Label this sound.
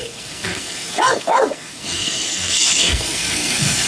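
dog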